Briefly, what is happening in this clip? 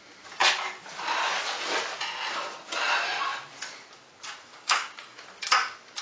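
Socket ratchet clicking in short runs as the lower unit's mounting screws are tightened in a crisscross order.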